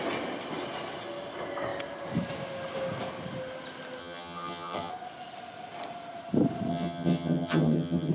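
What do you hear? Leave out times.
JR East E127 series electric train passing close by.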